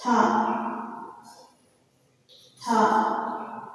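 A woman's voice twice drawing out a long syllable, about two and a half seconds apart, each held on one pitch and fading away: a Hindi letter sounded out slowly as it is taught.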